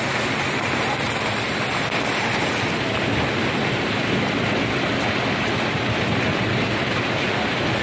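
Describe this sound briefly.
Steady rain falling, an even hiss with no let-up.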